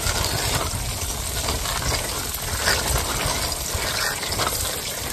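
Wind buffeting the microphone: a steady, gusting low rumble with a hiss over it.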